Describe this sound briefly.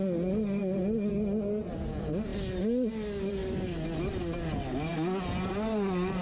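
A KTM supermini motocross bike's two-stroke engine at high revs, held wide open.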